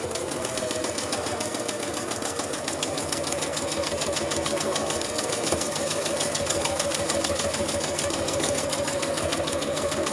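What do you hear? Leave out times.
Domestic sewing machine stitching fast for free-motion quilting, its needle and spring-loaded darning foot moving up and down in a rapid, even rhythm.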